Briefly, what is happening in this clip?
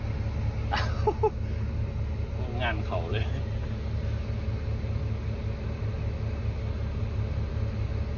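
Hydraulic excavator's diesel engine running steadily, heard from inside the cab as an even low rumble.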